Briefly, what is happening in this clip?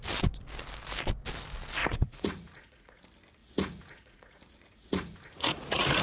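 Slime handled by hand.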